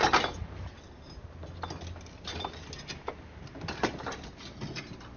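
Hollow bricks knocking and clinking against one another as they are lifted and stacked by hand: a scatter of short, irregular knocks over a low steady hum.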